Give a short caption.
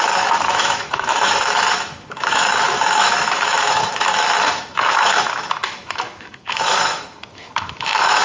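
Manual chain hoist clicking and rattling as its hand chain is pulled, in repeated spells with short pauses, lifting an outboard powerhead off its upper casing.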